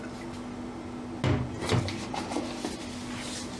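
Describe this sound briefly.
Kitchen utensils and containers being handled.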